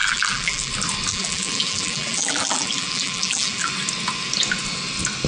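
Kitchen tap running into a sink, a steady hiss with scattered splashes as a whole fish is rubbed clean under the stream by hand.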